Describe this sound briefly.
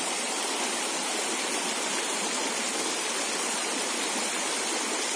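Small, fast stream rushing and splashing over rocks: a steady, even rush of water.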